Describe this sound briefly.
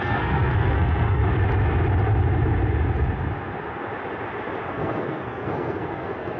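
An airplane passes with a steady engine roar.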